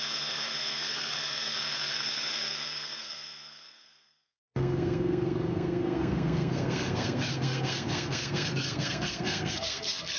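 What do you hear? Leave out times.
Handheld electric sander running steadily with a whining motor, sanding down a steel cleaver blade.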